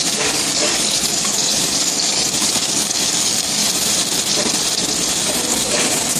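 Submerged arc welding head on a column-and-boom manipulator running a seam along a steel plate under granular flux: a steady, even, high hiss-like noise.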